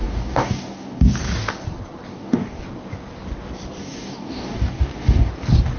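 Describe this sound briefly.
A long, thin wooden rolling pin rolls and rubs over a thin sheet of pastry dough on a plastic tablecloth, with hands pressing and a few knocks of the pin.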